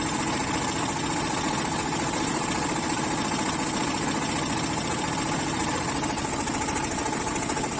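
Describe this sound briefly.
A concrete mixer's single-cylinder diesel engine running steadily.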